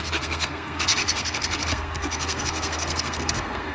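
A coin scraping the scratch-off coating off a paper lottery ticket in quick back-and-forth strokes, in a few short spells.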